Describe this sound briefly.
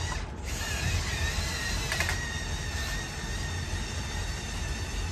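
Electric motors and plastic gear trains of a Mould King 17010 building-block mining dump truck running under remote control: a whirring whine that rises and falls in pitch with the throttle and cuts out briefly several times.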